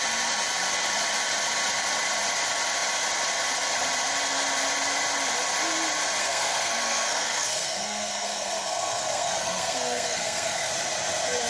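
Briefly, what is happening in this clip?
Handheld electric hair dryer blowing steadily on a small dog's fur.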